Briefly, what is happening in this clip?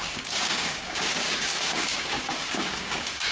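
Clear plastic packaging bag crinkling and rustling in irregular bursts as a boxed infant car seat wrapped in it is handled.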